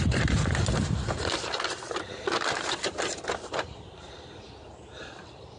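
A sheet of paper being unfolded and handled, crackling and rustling for about four seconds before stopping.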